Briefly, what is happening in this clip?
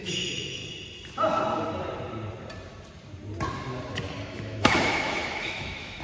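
Badminton rackets striking the shuttlecock during a rally: several hits.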